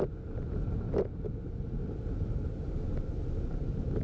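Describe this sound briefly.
A vehicle driving along a road, heard as steady low rumble with wind buffeting the camera's microphone.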